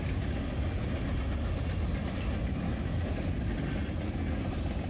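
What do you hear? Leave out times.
Grain train's covered hopper cars rolling past at close range: a steady loud rolling noise of steel wheels on rail, with fine repeated wheel clicks, unchanging throughout.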